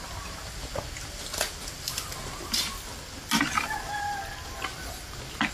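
A spoon clinking and scraping in a ceramic bowl while someone eats. There are a few sharp knocks, the loudest about three and a half seconds in.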